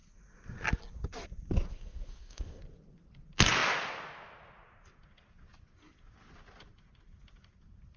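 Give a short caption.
A few thumps and rustles close to the microphone as the long gun is handled.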